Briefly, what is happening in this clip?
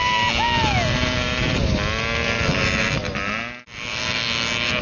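Several small two-stroke 50cc scooter engines buzzing and revving, their pitch rising and falling.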